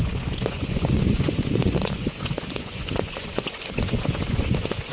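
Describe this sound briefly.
Rain falling on a wet asphalt path and its puddles: a steady patter of many small drops. A low rumble swells and fades several times under the patter.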